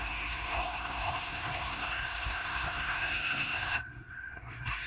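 Aerosol can of disinfectant spray being sprayed in one long continuous hiss, cut off suddenly near the end as the nozzle is released.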